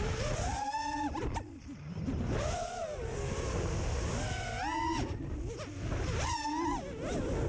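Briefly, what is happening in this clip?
Boldclash 2306 2700kv brushless motors and propellers of a 5-inch FPV racing quad whining in flight, the pitch rising and falling again and again with each throttle punch. Heavy wind rush on the onboard camera's microphone runs underneath.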